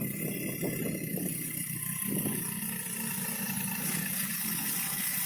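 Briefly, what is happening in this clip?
Motorcycle engine running under way, mixed with road and wind noise.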